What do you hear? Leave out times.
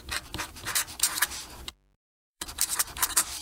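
Fountain pen nib scratching across paper in quick, irregular cursive strokes, faint throughout.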